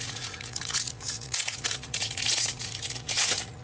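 Plastic trading-card pack wrapper being opened and crinkled by hand, with irregular crackles throughout.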